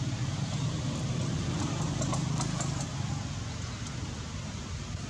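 Steady low rumble of an idling motor-vehicle engine, with a few faint light clicks about one and a half to two and a half seconds in.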